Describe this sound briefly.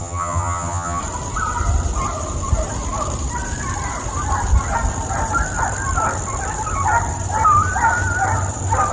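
A pack of hunting hounds baying and yelping in the distance, many voices overlapping, the sign of the dogs running on a deer's trail. A steady high whine sits behind them.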